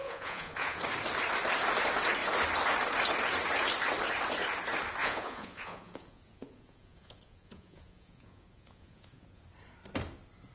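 A theatre audience applauding for about five seconds, then dying away. After that the hall is quiet, with a few small knocks and one sharp thump near the end.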